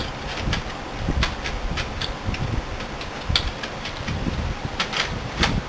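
Irregular clicks, taps and light knocks of hands working inside an open steel PC tower case, handling a drive and ribbon cables in the drive bays. The sharpest click comes about three and a half seconds in.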